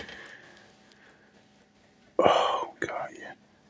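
A man whispering under his breath, in short breathy bursts about two and a half seconds in, after a brief sound at the very start.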